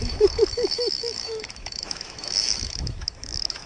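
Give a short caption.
Spinning reel being cranked while a hooked fish is played close to shore.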